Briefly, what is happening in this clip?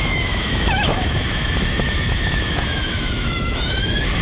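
Electric bike's rear hub motor whining while riding at around 20 mph.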